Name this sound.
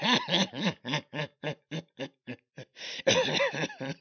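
laughter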